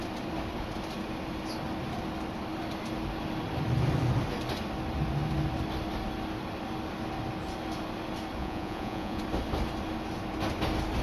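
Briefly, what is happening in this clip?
Inside a diesel railcar on the move.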